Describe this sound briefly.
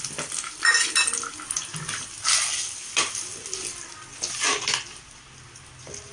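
Long metal spoon knocking, clinking and scraping against the inside of an aluminium pressure cooker as cooked rice-and-lentil pongal is stirred. There are irregular sharp knocks.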